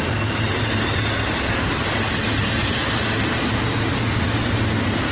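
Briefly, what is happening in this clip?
Double-stack intermodal well cars rolling past: a steady rumble of steel wheels on rail.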